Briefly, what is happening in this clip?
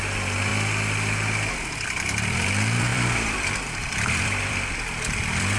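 Ride-on rice transplanter's small engine.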